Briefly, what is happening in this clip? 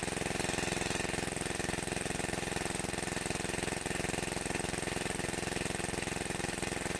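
Small engine-driven water pump running steadily at an even speed.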